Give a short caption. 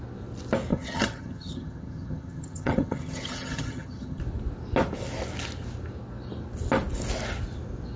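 Large knife slicing a grilled steak on a wooden cutting board.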